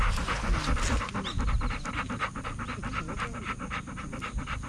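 Golden retriever panting with its mouth open, quick and even, breath after breath.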